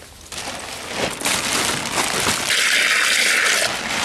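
Water splashing and gushing, with a sharp splash about one and a half seconds in and a louder rush of pouring water lasting about a second just past the middle.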